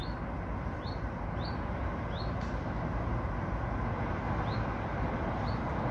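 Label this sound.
bird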